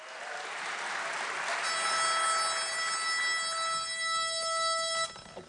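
Audience applause fading out, then a pitch pipe sounds one steady reedy note for about three seconds, giving the quartet its starting pitch; it stops just before a voice begins a count-off.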